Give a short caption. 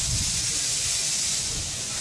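Narrow-gauge steam locomotive hissing steam as the train moves slowly.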